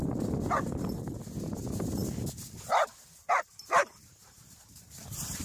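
Belgian Malinois giving three short, sharp barks about two and a half seconds in, after a low rumbling noise: an adult dog warning off a puppy that keeps jumping on her.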